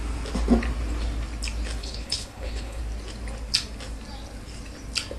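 Close-up chewing and mouth sounds of a person eating rice and mutton with her fingers, with a few sharp clicks at intervals, the loudest about half a second in.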